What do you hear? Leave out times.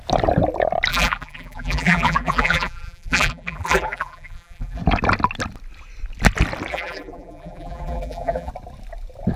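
Muffled underwater gurgling and sloshing of water around a camera held by a swimmer, with frequent sharp clicks and knocks.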